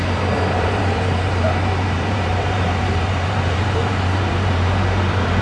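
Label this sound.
jet engine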